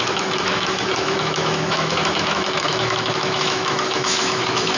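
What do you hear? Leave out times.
Quick light clicking and metal handling as the two screws on a sealing machine's upper mould assembly are snugged down, not yet fully tightened, over a steady hum.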